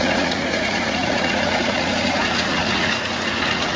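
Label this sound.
engine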